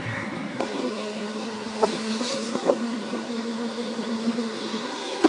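Car idling, heard from inside the cabin: a low, steady hum with a couple of faint clicks.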